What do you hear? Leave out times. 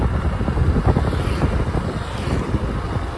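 Riding a motorcycle along a road: steady engine and road noise, with wind buffeting the microphone.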